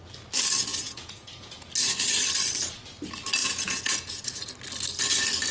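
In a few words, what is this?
Lego pieces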